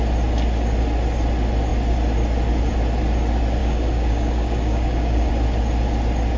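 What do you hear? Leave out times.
A steady low background hum throughout.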